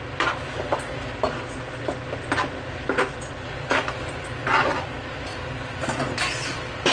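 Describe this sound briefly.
Oil heating in a deep iron frying pan on a gas burner.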